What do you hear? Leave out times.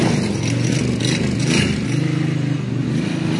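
Homemade minibike powered by a walk-behind-tractor engine, riding out of sight. The engine note goes up and down as it revs and changes speed.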